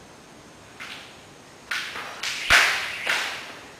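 Jump rope swishing and slapping against the gym's rubber mat about five times at uneven spacing, the loudest slap, with a dull thud, a little before three seconds in.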